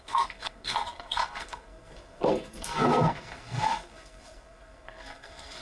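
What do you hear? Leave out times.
Small scalpel blade scraping flaking paint and rust off a rusty metal kitchen scale body.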